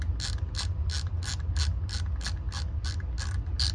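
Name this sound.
ratchet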